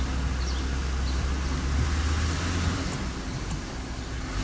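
Car engine and road noise heard inside the car's cabin while driving slowly: a steady low rumble with a hiss above it.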